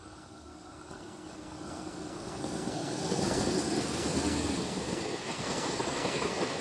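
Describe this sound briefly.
Indian Railways electric-locomotive trains.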